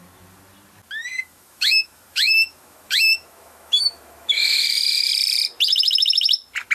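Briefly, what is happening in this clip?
Domestic canary singing: a run of short falling chirps.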